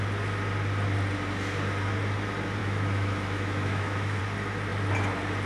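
Steady low machinery hum with an even haze of fan or air-conditioning noise: workshop ambience.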